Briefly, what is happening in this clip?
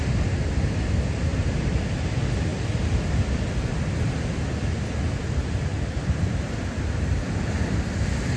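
Big surf breaking against a lava-rock shore.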